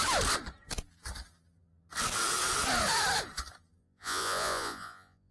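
FPV quadcopter's brushless motors and propellers, heard from the drone's onboard camera, whining as the throttle is punched and cut. The pitch climbs and falls in three surges, with sudden drops to near quiet between them.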